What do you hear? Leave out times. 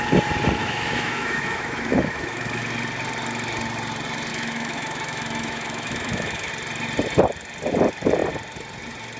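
Gravely two-wheel tractor with a front mower deck, its engine running steadily while mowing and growing fainter as it moves away.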